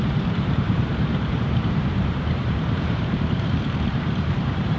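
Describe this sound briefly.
Distant old tractor engines running, a steady low rumble under outdoor ambience.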